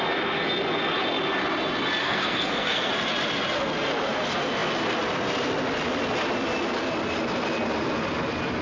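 Airbus A321-200 jet departing, its twin engines at takeoff power: a loud, steady jet noise that holds level throughout.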